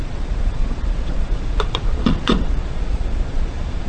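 Four sharp clicks and knocks in quick succession, a little under two seconds in, over a faint steady low hum.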